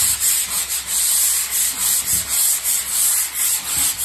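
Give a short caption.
Hand sanding block rubbing dried joint compound on a drywall inside-corner joint, quick back-and-forth scraping strokes with a hissy, rasping sound.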